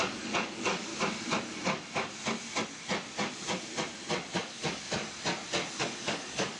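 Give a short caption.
Steam locomotive working a train.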